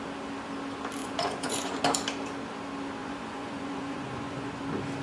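Socket ratchet wrench clicking in short runs, mostly between about one and two and a half seconds in, as bolts on a Briggs & Stratton engine's cylinder block are worked loose. A steady low hum runs underneath.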